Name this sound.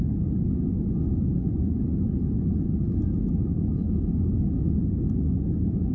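jet airliner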